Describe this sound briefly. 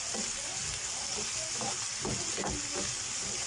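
Diced onion and bell peppers sizzling in a nonstick frying pan.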